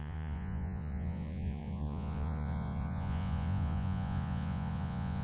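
John Deere 5075E tractor's diesel engine running at a steady, even speed.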